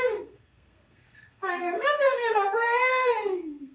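A man singing unaccompanied in a high, wailing falsetto: one phrase trails off about half a second in, then after a second's gap a longer, wavering phrase that slides down and fades near the end.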